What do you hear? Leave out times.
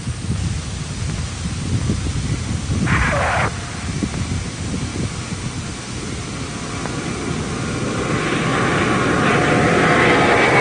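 Lockheed L-1011 TriStar landing. Steady cockpit noise on the automatic approach gives way to the jet's Rolls-Royce RB211 engines outside.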